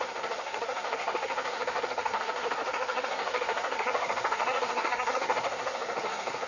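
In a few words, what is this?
steam train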